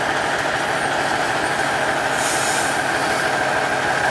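Tatra 815 8x8 trial truck's diesel engine running steadily under load, with a steady high whine over the engine noise.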